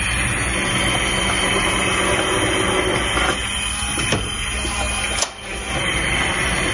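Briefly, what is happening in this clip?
Handheld immersion blender running submerged in a pot of soup, pureeing chunks of cooked potato, carrot and celery in stock: a steady motor whine with churning.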